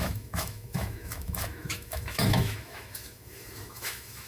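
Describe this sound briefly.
Metal slotted spatula scraping and clanking against a wok while tossing sticky sauced chicken pieces, with several sharp knocks.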